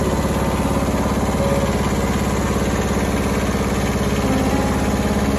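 Kubota compact tractor's diesel engine running steadily as it drives along, heard close up from on the tractor.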